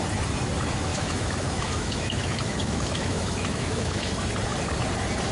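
Steady low background rush with faint scattered clicks and a few brief high chirps.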